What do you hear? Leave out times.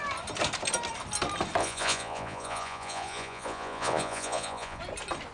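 People's voices talking in the background, with scattered light clicks and knocks.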